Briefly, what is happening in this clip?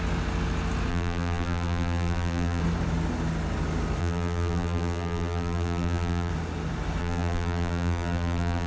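Massey Ferguson 385's four-cylinder diesel engine running steadily under load as it drives a wheat thresher through the PTO shaft. The tractor and the threshing machine make one continuous loud mechanical drone.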